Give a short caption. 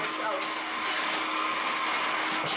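A person whistling a few drawn-out, sliding notes, with background voices, a steady hum and a few knocks of things being handled.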